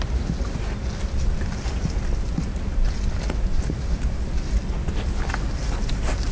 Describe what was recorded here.
Horses in a pasture. You can hear horse chew (-: